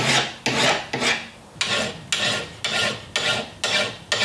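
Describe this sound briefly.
A steel plane blade being filed by hand.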